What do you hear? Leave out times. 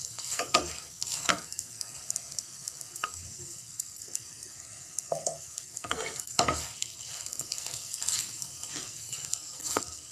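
Stuffed keema flatbread sizzling in a little oil in a nonstick frying pan, with a steady hiss, while a spatula presses on it and knocks against the pan in frequent short taps.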